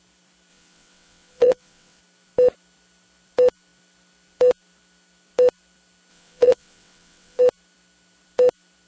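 Countdown leader beeps on a broadcast slate: a short tone once a second, eight times at one pitch, then a final beep at a higher pitch near the end, over a faint steady hum.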